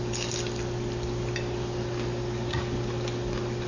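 Hard-shell taco being chewed close to the microphone: a few faint crunches and mouth clicks, the sharpest about three quarters of the way in, over a steady low hum.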